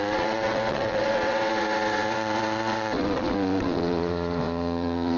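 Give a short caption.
Yamaha R1 superbike's inline-four engine at full race pace, heard onboard.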